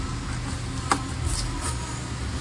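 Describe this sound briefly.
Eggs set by hand into the holes of a plastic egg tray: several light clicks and taps of shell on plastic at irregular intervals, over a steady low hum.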